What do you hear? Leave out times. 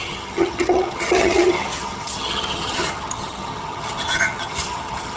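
Plastic clacks and rubbing from handling a BMW E46 front turn signal housing and its bulb socket.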